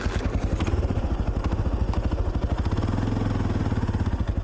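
Trail motorbike engine running with a rapid, even exhaust beat; the revs rise about three seconds in.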